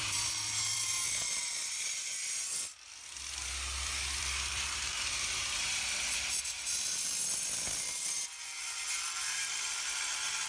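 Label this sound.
angle grinder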